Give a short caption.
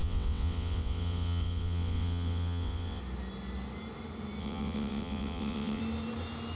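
Mitsubishi T-2 jet engines spooling up on start.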